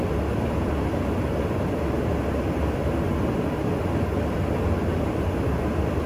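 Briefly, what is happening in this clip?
Steady in-flight drone of a KC-135 tanker's engines and airflow heard from inside the aircraft.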